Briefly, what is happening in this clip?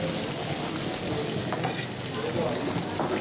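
Beef steaks sizzling on a ridged grill pan over a tabletop burner: a steady frying hiss, with a few sharp clicks.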